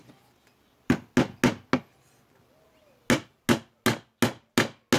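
Hammer driving small nails into pallet-wood slats. Four quick blows come about a second in, then after a pause a run of seven evenly spaced blows, about three a second.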